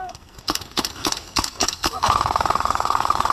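Airsoft electric rifle (Elite Force Beretta ARX-160 AEG) firing: a few separate shots, then a rapid full-auto burst of about a second and a half, its gearbox whirring under the fast shot cadence.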